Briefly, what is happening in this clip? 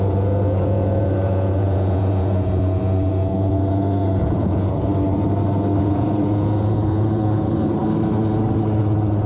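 Gas Go-Ped scooter's small two-stroke engine running under way, loud and close, its pitch rising and falling with the throttle.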